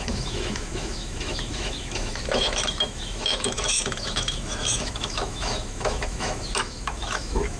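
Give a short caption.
Hand tools and small metal engine parts clicking and clinking as a part is worked loose on a small Honda GX200 engine, with irregular sharp knocks.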